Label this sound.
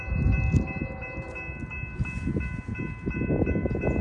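crossing bell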